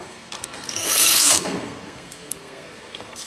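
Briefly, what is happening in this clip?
Cordless drill-driver driving in the screws of a key-cutting machine's plastic motor cover.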